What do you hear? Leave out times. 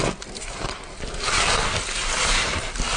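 Mouthfuls of refrozen shaved ice being bitten off a block and chewed.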